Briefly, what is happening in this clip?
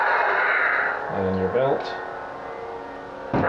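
Neopixel lightsaber playing its lightning block effect through the hilt speaker.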